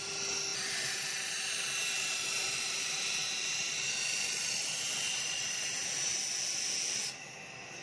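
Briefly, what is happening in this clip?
Steel sickle blade being ground on a belt-driven abrasive grinding wheel: a steady rasping hiss of metal on the stone over the hum of the running wheel.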